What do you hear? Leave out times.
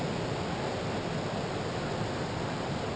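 Steady, even rush of ocean surf breaking along a beach, with no single wave standing out.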